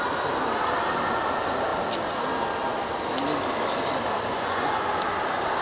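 Steady background hum of a large hall, with faint distant voices and a few light clicks.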